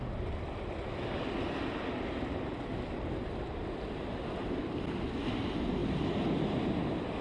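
Ocean surf breaking and washing up a sandy beach, with wind on the microphone. The rush grows a little louder partway through as a wave comes in.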